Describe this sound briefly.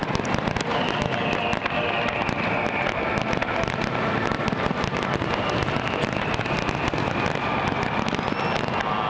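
Aerial fireworks going off in a dense, unbroken barrage of bangs and rapid crackling, with no pause.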